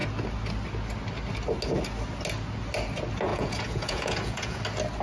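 Scattered light metallic clicks and clinks of a bolt and washer being handled and fitted into a steel sway bar link bracket on the car's frame, over a steady low hum.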